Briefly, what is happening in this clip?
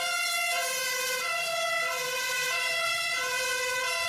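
German fire engine's two-tone siren (Martinshorn) sounding, switching back and forth between two steady pitches.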